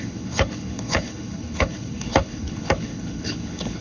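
Six hard, evenly spaced blows, about two a second, like a tool chopping or hammering, then a pause of about a second near the end. A steady low hum runs beneath.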